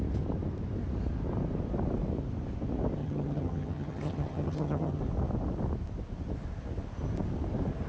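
Wind buffeting the microphone: a loud, low rumble that gusts up and down, dipping briefly near the end.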